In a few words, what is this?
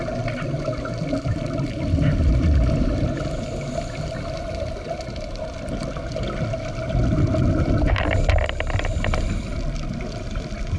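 scuba bubbles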